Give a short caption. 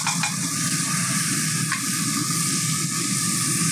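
Loose Italian sausage sizzling in a very hot cast-iron Dutch oven, with a steady hiss.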